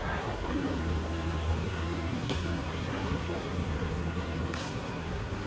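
Urban street traffic: a car driving up the street toward the microphone, its engine and tyres making a low rumble that swells about half a second in and eases off near the end, over a steady background of traffic noise and voices.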